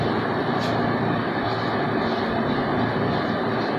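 Steady background hiss with the faint scratch of a marker writing on a whiteboard, and one light tap about a second in.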